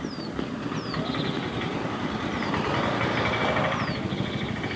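Birds calling with short falling chirps and brief trills, over a steady low rumble of outdoor and road noise; a vehicle passes on the road, loudest about three seconds in.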